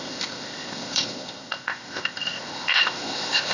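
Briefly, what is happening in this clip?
Light knocks and clicks as wooden boards are handled.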